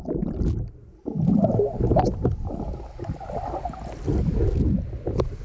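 Muffled underwater rumble and gurgling of seawater and bubbles against an action camera's waterproof housing, with scattered small clicks. It drops away briefly about a second in, then comes back.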